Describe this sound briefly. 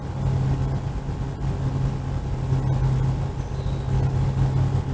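A steady engine drone.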